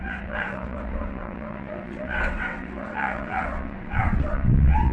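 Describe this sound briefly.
A dog whining and yipping in many short bursts, with a metal fork clinking on a plate and a steady low hum underneath.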